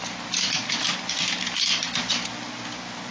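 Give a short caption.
K'nex Alive phoenix model flapping its wings: rapid, irregular clicking and rattling of the plastic K'nex parts.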